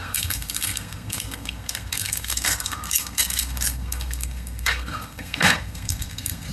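Foil trading-card booster pack being torn open and its wrapper crinkled in the hands: irregular crackling and tearing, with one sharper crackle about five seconds in.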